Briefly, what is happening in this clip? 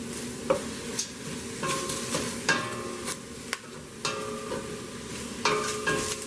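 Cubes of stew meat sizzling as they brown in hot oil in a stainless steel pot, with a wooden spoon scraping and knocking against the pot as the meat is stirred. The sizzle is steady, with frequent sharp clicks from the spoon.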